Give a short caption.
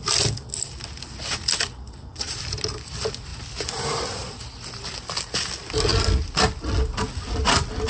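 Repeated rough scraping strokes of a drawknife stripping bark from a log.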